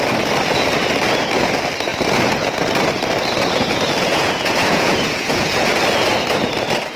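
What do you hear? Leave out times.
A kiosk's whole stock of fireworks going off at once in a fire: a dense, continuous barrage of crackling and popping bangs, laced with many short whistles falling in pitch.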